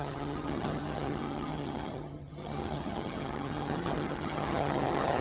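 Salvamac Salvapush 2000 optimising saw running: a steady mechanical noise from the machine, dipping briefly about two seconds in and cutting off near the end.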